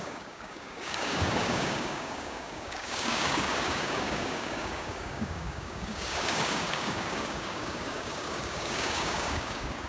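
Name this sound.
sea waves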